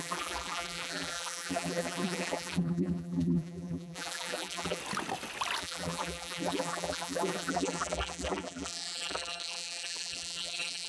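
Sea water splashing and sloshing around scuba divers floating and moving their arms at the surface, in many short splashes. From about nine seconds in it turns to a steadier hissing rush of water.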